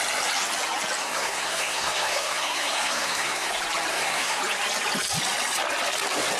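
Shallow river current running steadily, with a few sharp splashes about five to six seconds in as a Dolly Varden strikes at a surface gurgler fly.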